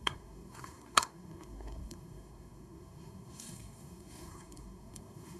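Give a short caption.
Hands mixing several slimes with foam beads and glitter in a glass dish: sticky tearing and crackling of the slime throughout.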